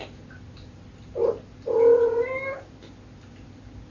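A cat meowing twice: a short meow, then a longer one that rises slightly in pitch.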